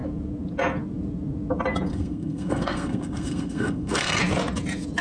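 Glass tumblers and a glass French press being picked up and set aside on a counter: a sharp clink about a second in, a few light taps, then a louder, half-second handling noise a little after four seconds in.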